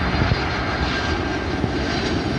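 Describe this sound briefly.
Boeing 767-300ER on final approach, its twin turbofan engines whining and rumbling and growing steadily louder as it nears and passes low.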